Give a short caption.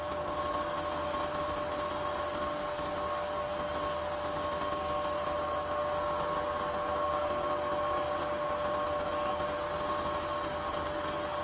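Wood lathe motor running steadily with a hum and whine while a wet micro-mesh sanding pad is rubbed along the spinning pen blank.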